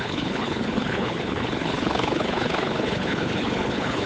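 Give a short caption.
US Coast Guard MH-65 Dolphin helicopter running, its rotor and twin turboshaft engines giving a steady drone as it hovers and lifts off.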